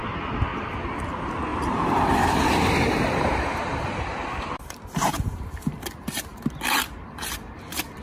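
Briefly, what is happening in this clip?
Cars passing on the road, each swelling and fading, several times over.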